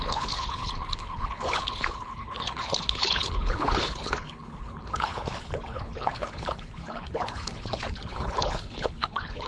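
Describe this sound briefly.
Kayak paddle strokes, the blades dipping, pulling and dripping in a steady run of splashes, with water trickling off the paddle and lapping at the hull.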